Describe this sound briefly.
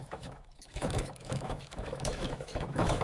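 Fully loaded covered wagon rolling over a rough, rocky road: wooden wheels and wagon body rattling, creaking and knocking in a constant clatter over a low rumble, with no horse hooves.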